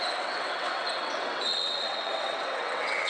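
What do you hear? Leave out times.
Sound of a basketball game in a gym.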